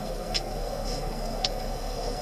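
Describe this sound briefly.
Steady low rumble of a car idling, heard from inside the cabin while waiting stationary in line.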